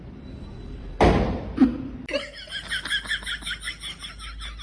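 A loud thump about a second in and a second knock just after, then a person laughing in quick, repeated bursts.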